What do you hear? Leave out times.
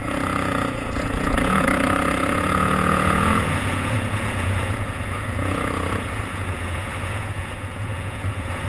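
Off-road dirt bike engine ridden along a trail, its pitch rising and falling as the throttle opens and closes.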